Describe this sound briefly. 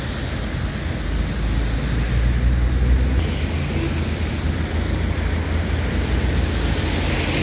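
Wind rumbling on the microphone over steady city traffic.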